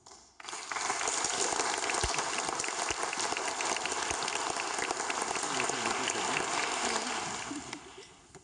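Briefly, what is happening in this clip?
The last notes of a four-hand piano duet die away.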